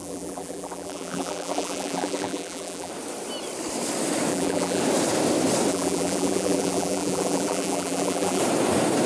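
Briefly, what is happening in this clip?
Ocean surf.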